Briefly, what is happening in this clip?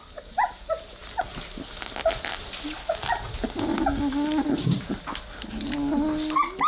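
Three-week-old Weimaraner puppies playing.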